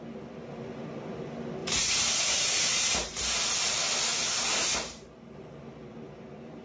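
Everlast 50 A plasma cutter on a CNC torch, set to 38 A and 70 psi, cutting 1.6 mm hot-rolled steel. A loud hiss starts sharply about two seconds in, breaks off for an instant, resumes a little quieter, and stops after about three seconds.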